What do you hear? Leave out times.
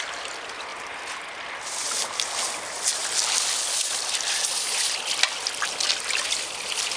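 Muddy water running and trickling steadily into a freshly dug pond hole, with a few short clicks.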